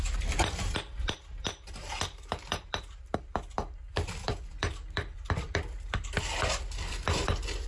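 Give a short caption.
Mason's hammer knocking and tapping on schist stones in a stone wall.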